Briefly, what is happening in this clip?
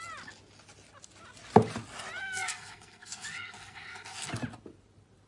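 A kitten mewing several times in short mews that rise and fall in pitch.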